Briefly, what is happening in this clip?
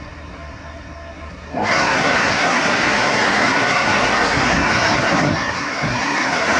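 Fridge-liner vacuum forming machine at work: a low steady hum.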